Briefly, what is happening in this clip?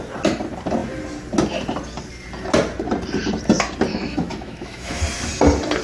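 Scattered clicks and light knocks of plastic parts being fitted and snapped into place inside a refrigerator compartment, with three sharper clicks spread through.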